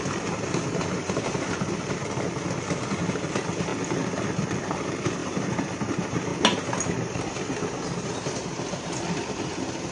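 Steady running hum of an induction cooktop heating an idli steamer pot of water toward the boil, with one short sharp tap about six seconds in.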